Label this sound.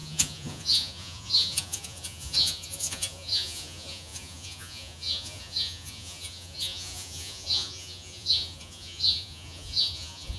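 rooster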